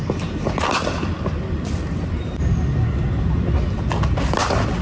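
Two sharp cracks of a cricket bat striking a new ball, one about a second in and one near the end, over steady low outdoor background noise.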